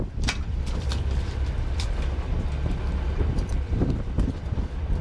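Wind buffeting the microphone in a steady low rumble, with a few sharp knocks and clicks, about half a second and two seconds in, as a cod is unhooked and dropped onto the boat's deck.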